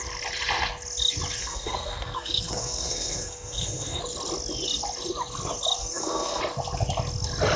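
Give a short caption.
African elephant herd drinking at a waterhole.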